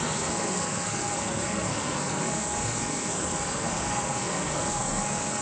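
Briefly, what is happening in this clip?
Screen-printing workshop machinery running steadily: an even hiss with a steady mid-pitched hum, unchanging throughout.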